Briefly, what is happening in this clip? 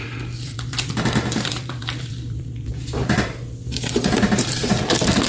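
Unicorn 3T plastic filter-patch spawn bags of hydrated white millet crinkling and rustling as they are handled and shifted by hand.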